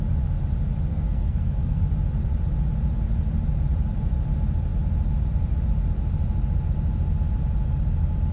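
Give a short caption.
Engines idling in a steady low rumble.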